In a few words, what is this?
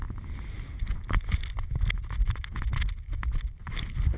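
wind noise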